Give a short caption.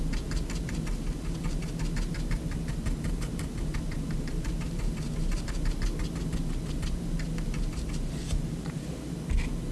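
Flat paintbrush dabbing paint onto a small canvas.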